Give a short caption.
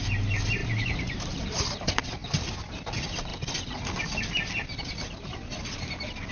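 Bamboo splints clicking and rattling against each other as a plastic weaving strip is threaded and pulled through a bamboo frame, in many short, light knocks.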